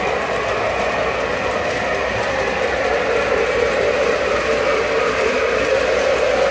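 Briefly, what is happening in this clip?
O-gauge model trains running on three-rail track: a steady mix of electric motor hum and wheel rumble.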